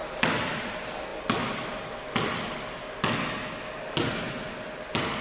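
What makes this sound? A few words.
basketball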